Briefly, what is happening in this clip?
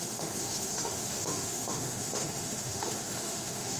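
Chopped garlic frying in hot oil in a wok.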